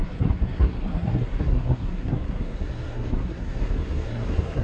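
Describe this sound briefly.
Heavy wind buffeting the microphone on a moving motorcycle, a steady loud rumble. The Honda Innova's small single-cylinder four-stroke engine runs faintly beneath it as the bike climbs.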